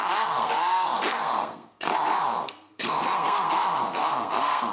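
Ingersoll Rand 231 half-inch air impact wrench running free in three trigger bursts, its pitch swinging up and down. Its air motor is freshly rebuilt with a six-vane rotor and ported.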